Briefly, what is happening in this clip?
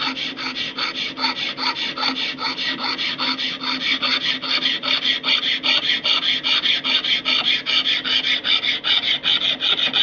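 Hand file rasping across the edge of a steel knife blank in quick repeated strokes.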